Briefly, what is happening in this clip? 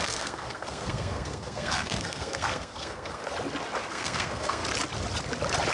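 Sea water lapping and splashing irregularly against a small boat at sea, with some wind on the microphone.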